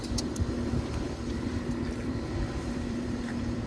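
Steady low drone of an engine running, with a constant hum, and a few faint clicks near the start.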